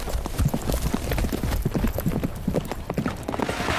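Hoofbeats of a show-jumping horse ridden on the sand footing of an indoor arena, a quick, uneven run of thuds that stops near the end.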